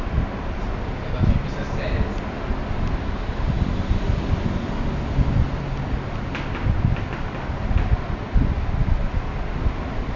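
A man's voice speaking over a steady low rumble. A few short chalk strokes on a blackboard come between about six and eight seconds in.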